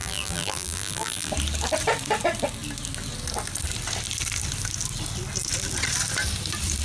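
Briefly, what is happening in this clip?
Beaten egg sizzling and crackling as it cooks in an aluminium drink can over a candle, with a metal spoon stirring it and scraping against the can in many sharp clicks.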